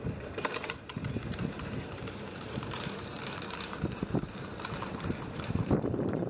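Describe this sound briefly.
Old aerial ore ropeway running: steel cables and wheeled ore-bucket carriages rolling, with a steady hum and scattered sharp clicks.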